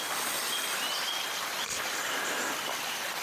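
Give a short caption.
Shallow river flowing over stones, a faint steady hiss.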